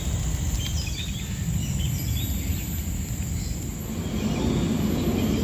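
Outdoor ambience: a steady low rumble, with a few short, high bird chirps during the first half.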